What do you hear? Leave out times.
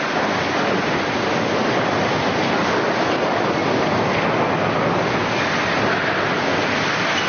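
Heavy rain pouring down in a strong wind gusting through trees: a loud, steady rushing.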